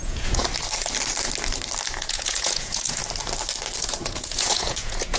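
Thin clear plastic sleeve crinkling as a fountain pen is handled and slid out of it: an irregular run of small crackles and rustles.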